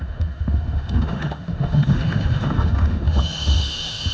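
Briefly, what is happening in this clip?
Scuba diver breathing through a regulator, heard underwater.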